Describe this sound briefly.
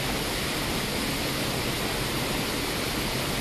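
Waterfall cascades rushing over rocks: a steady, unbroken rush of water that stays even throughout.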